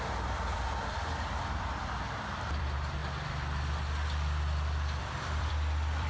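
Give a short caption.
Highway traffic with heavy diesel trucks and cars passing.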